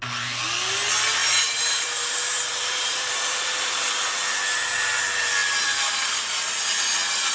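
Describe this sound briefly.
Handheld electric power saw cutting plywood.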